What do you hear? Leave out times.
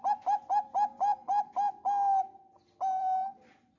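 Zebra dove (Thai-bred perkutut bangkok) singing.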